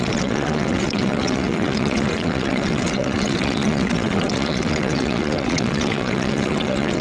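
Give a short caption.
GE dishwasher running mid-cycle: a steady rush and splash of water sprayed through the tub, with a low hum underneath.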